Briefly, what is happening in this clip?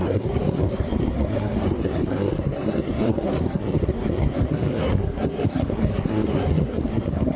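Cigarette Gladiator powerboat running at speed: a steady, loud, low engine drone blended with water rush off the hull, holding even throughout.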